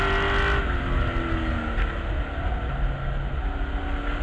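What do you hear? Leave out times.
Race truck engine at racing speed, heard from inside the cab.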